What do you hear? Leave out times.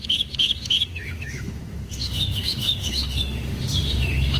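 Sooty-headed bulbuls calling: bursts of quick chattering, bubbly phrases repeated throughout, over a steady low rumble.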